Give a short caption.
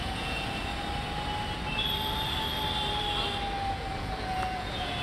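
Steady noise of heavy road traffic, trucks, buses and cars, passing on a flyover.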